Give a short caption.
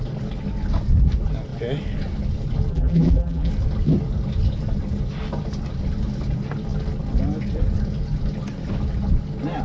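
Wind rumbling on the microphone and water lapping against a boat hull, with a few soft knocks as a cast net is handled.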